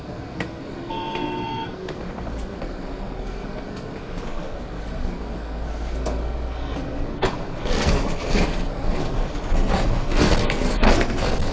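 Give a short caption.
Low running rumble inside a moving city bus's cab.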